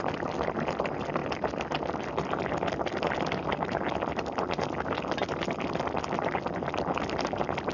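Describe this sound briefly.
Spicy red braising sauce of galchi-jorim (cutlassfish with radish and onion) boiling in a pot, a dense crackle of popping bubbles as the liquid reduces.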